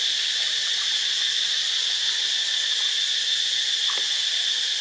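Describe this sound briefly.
Steady, high-pitched drone of an insect chorus that holds unchanged throughout. A few faint, brief knocks or splashes sit on top of it.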